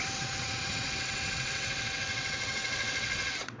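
Cordless drill spinning up and running at a steady whine as it bores a pilot hole through pegboard into a wooden frame board, stopping shortly before the end.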